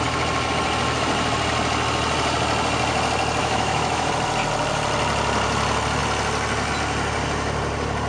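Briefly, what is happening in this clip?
Old Massey Ferguson tractor engine running steadily under load while pulling a reaper-binder through standing wheat.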